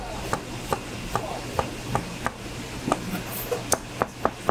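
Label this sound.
knife chopping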